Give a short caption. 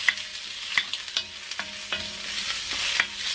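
Asparagus, carrot and abalone sizzling in butter in a hot wok as they are stir-fried and tossed, with sharp knocks of the utensil against the pan.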